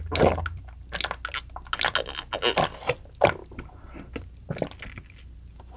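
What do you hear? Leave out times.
Chocolate milk drunk from a small paper carton close to the microphone: a run of wet gulps and swallows with lip and mouth clicks.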